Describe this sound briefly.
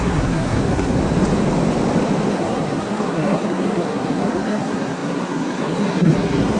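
Small sea waves breaking and washing up a sandy beach, a steady surf hiss.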